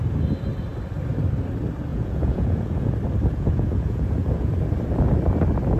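Riding a motorbike: wind buffeting the microphone over the rumble of the engine and road, getting a little louder near the end.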